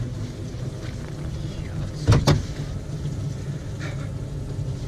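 Two sharp knocks in quick succession about two seconds in, inside a small aluminium boat, over a steady low rumble.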